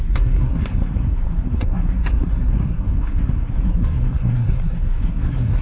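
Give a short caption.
A car driving slowly on an unpaved gravel road: a steady low rumble of engine and tyres, with scattered faint ticks and clicks.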